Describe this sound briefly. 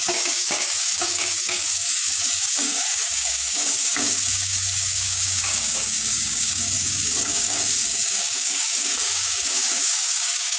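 Drumsticks and potato slices frying in oil in a non-stick pan, a steady sizzle, while a wooden spatula stirs and scrapes through them.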